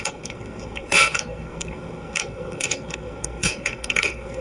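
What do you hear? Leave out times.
Close-up ASMR tapping on an electric fan: about a dozen sharp, irregular taps and clicks on its plastic body and grille, with quiet gaps between.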